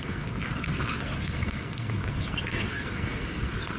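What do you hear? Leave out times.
Hooked carp splashing and swirling at the water's surface close to the bank while being played in, with a few sharp clicks and a low rumble underneath.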